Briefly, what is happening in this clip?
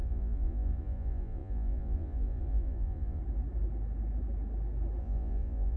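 Steady low road and engine rumble inside the cabin of a moving 2012 Toyota RAV4.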